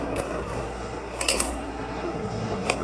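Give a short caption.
Metal tweezers scraping and prying loosened, cracked back glass off an iPhone 13 after laser separation.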